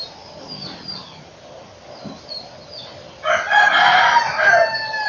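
A rooster crows once, a loud call of about two seconds starting a little past the middle. Faint short high chirps of small birds repeat throughout.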